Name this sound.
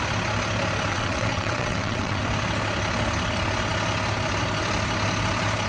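street traffic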